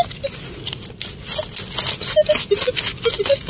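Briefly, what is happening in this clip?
Digging at a metal-detector target: soil and debris scraped and crunched in irregular short strokes, with a few brief high tones scattered among them.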